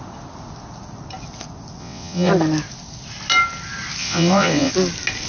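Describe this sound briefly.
Sliced onion sizzling in hot oil in a metal pan while being stirred with a wooden spatula: a steady high hiss.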